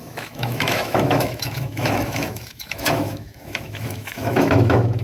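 A rusty metal drum scraping and knocking as it is pulled and shifted about, with irregular scrapes and bumps that are loudest near the end.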